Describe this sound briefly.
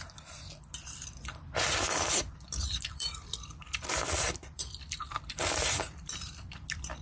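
A person eating ramen: metal chopsticks click and scrape irregularly against the bowl. Several longer noisy bursts of slurping and chewing come in between.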